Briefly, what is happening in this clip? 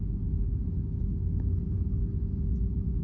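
Cabin rumble of an Airbus A320-family airliner landing and rolling out on the runway, heard from a window seat over the wing: a loud, steady low rumble with a steady engine hum.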